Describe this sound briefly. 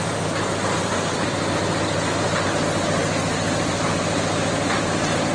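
Concrete mixer's small diesel engine running steadily at a constant speed, loud and unchanging throughout.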